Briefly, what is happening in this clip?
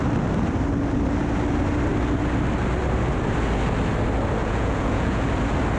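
Steady rush of wind over a helmet-mounted camera at riding speed, with the Kawasaki Ninja 300's parallel-twin engine heard under it, its pitch rising and shifting as the rider accelerates and changes gear.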